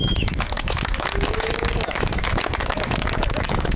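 Wind buffeting a handheld camera's microphone outdoors: a steady low rumble shot through with crackling clicks, with a brief high tone right at the start.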